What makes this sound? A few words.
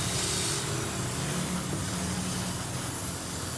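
electric drill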